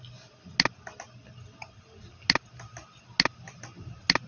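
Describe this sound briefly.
Computer mouse clicking: four sharp single clicks.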